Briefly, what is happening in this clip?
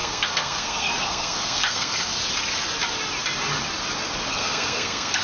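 Shredded cabbage and green onions sizzling on a hot flat griddle. A metal spatula scrapes and clacks against the griddle now and then as it tosses them.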